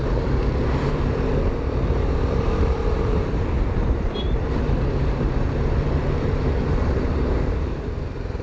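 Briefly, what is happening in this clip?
Single-cylinder BMW G310GS motorcycle engine running steadily while riding on the road, with road and wind noise over the microphone.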